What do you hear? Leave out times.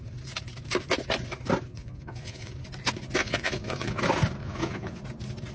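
Foil wrappers being peeled off blocks of cream cheese: crinkling and crackling handling noise in busy spells with quieter stretches between.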